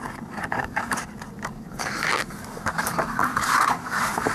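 Paper page of a picture book being turned by hand: soft rustling with small clicks and scrapes, louder in the second half.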